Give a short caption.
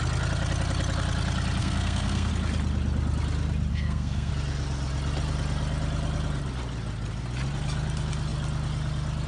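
A lifted Ford Bronco's engine running at low speed under load as it crawls over rocks, the throttle easing off and coming back on several times.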